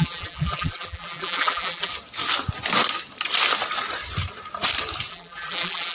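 Dry leaves and brush rustling and crunching in irregular bursts as a person pushes on foot through forest undergrowth, with a faint steady tone underneath.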